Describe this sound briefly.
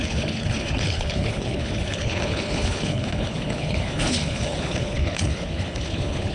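Steady, low outdoor background noise.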